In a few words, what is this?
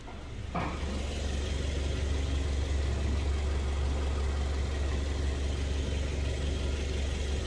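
car engine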